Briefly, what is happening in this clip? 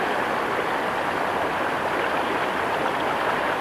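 Fast river current rushing steadily.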